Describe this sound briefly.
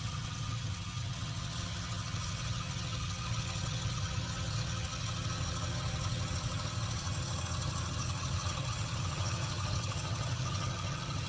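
Tractor diesel engine running steadily while it drives a rotavator through the soil.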